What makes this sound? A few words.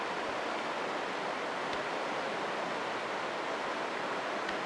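river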